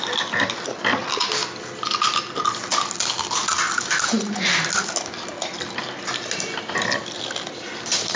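Tableware clinking at a meal: scattered sharp clicks of a spoon and fingers against steel bowls and ceramic plates as panipuri is handled, with a few soft voices in between.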